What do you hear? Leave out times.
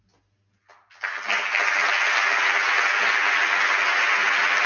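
Audience applauding.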